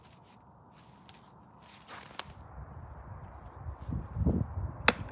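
A wooden baton knocking on the spine of a knife blade to split a piece of wood (batoning): a few sharp knocks, one about two seconds in and three close together near the end. A low rumble swells in between.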